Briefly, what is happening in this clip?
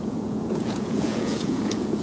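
Handling of a fishing rod with a spinning reel: scattered clicks and rustles of hands, rod and reel over a steady low hum.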